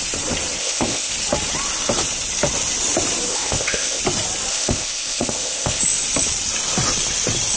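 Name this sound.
footsteps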